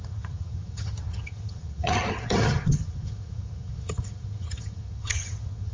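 Handling rustle ending in a sharp knock about two and a half seconds in, then scissors snipping twice through soft clay.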